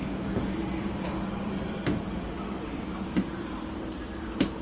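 Footsteps climbing into a travel trailer: three dull knocks about a second apart on the fold-out entry steps and floor, over a steady low hum.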